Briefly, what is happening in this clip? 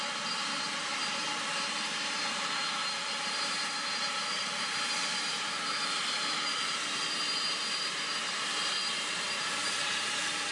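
Jet engines of a Boeing 747 Dreamlifter taxiing past, a loud, steady roar with a whine of several held tones.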